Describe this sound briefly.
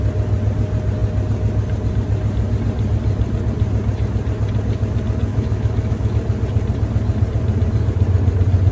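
Panasonic NA-FD10X1HRM top-load inverter washing machine in its spin cycle, the tub spinning steadily with a low rumble.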